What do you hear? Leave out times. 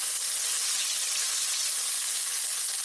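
Small flour-coated fish deep-frying in a pot of hot oil: a steady, even sizzle.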